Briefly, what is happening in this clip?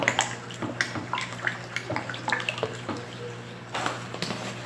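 Plastic spoon stirring a liquid soap batter of oil and caustic soda solution in a plastic bowl: liquid swishing, with irregular light clicks and scrapes of the spoon against the bowl.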